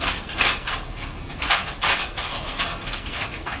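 Aluminium foil crinkling and crackling in short, irregular bursts as it is pressed and rolled around a raw meat loaf by hand.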